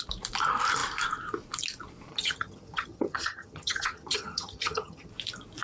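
Close-miked chewing with wet mouth clicks, alongside a knife and fork cutting hamburger steak on a ceramic plate. It comes as a string of short, irregular clicks, with a denser stretch about half a second in.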